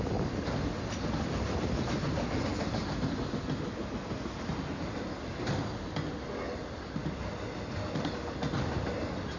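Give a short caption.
Freight train of autorack cars passing close by at speed: a steady rumble and clatter of steel wheels over the rail joints.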